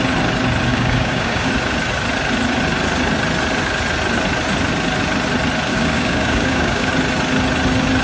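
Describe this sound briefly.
Diesel engine of an Aimix AS-2.0 self-loading concrete mixer truck running steadily.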